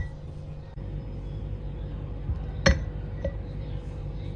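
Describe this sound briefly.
Light clinks of kitchen tongs and peeled boiled eggs against a glass jar as the eggs are set inside.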